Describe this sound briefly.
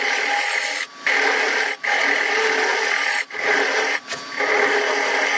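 Bowl gouge cutting wood on a spinning lathe as the foot of a bowl is turned, broken by many abrupt stops and starts.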